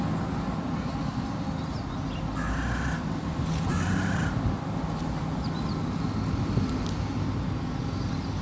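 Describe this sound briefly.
Steady low rumble of road traffic.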